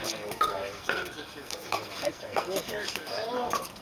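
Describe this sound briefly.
Pickleball rally.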